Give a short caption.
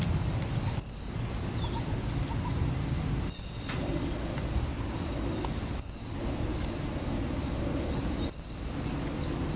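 Woodland ambience from a trail camera's microphone, sped up to double speed: a steady hiss under a regular high insect-like chirp.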